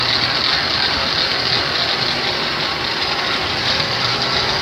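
Life-Like HO scale 0-4-0 saddle tank steam switcher running along the track while hauling a string of freight cars: a steady mechanical whir of the small motor and gears with fine rapid clicking from the wheels and cars.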